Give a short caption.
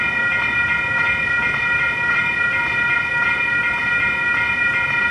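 Railroad grade-crossing warning bells ringing continuously as several steady, unchanging tones, the crossing signal activated for an approaching train.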